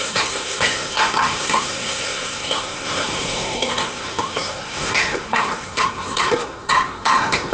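Metal spatula stirring chopped tomatoes and browned onions in a pan of hot oil: a steady sizzle with repeated scrapes and clinks of the spatula against the pan. The strokes come fastest in the middle, about two a second, and the sizzle thins near the end.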